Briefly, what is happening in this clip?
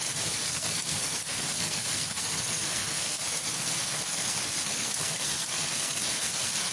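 Steady rain falling during a thunderstorm.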